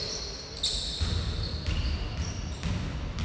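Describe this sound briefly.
Basketball play on a wooden gym floor.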